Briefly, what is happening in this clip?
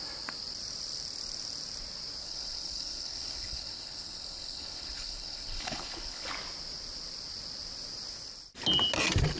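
Steady high chirring of crickets.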